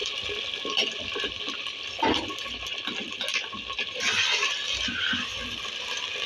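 Beef pieces sizzling in hot oil in an earthenware clay pot, a steady hiss. A metal skimmer and wooden spoon clink and knock against the pot a few times, the loudest about a third of the way in.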